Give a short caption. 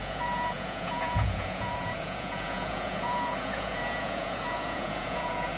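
Macao compact wheel loader's diesel engine running as the machine works with its log grapple.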